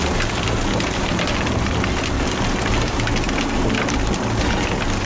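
Railway ballast stones crackling and rattling as the plough attachment of an Atlas road-rail excavator pushes through them, with the machine's engine running steadily underneath.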